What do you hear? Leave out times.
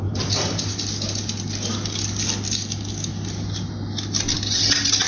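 Clinking and rattling of a PET plastic bottle on a metal bicycle spoke against a homemade aluminium bottle-strip cutter as it is worked by hand. It is a dense run of small clicks over a steady low hum.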